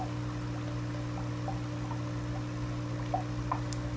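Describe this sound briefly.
Aquarium water sounds.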